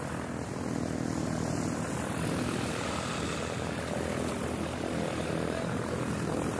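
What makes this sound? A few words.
aircraft engine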